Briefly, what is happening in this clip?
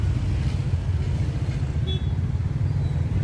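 A motor engine running steadily at an even pitch, a loud low drone, amid the bustle of a busy street market.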